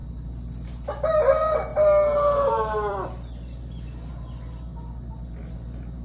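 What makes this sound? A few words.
animal call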